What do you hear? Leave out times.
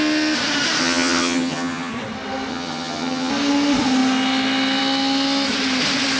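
Renault Laguna BTCC race car's naturally aspirated 2-litre four-cylinder engine running at high revs under full throttle.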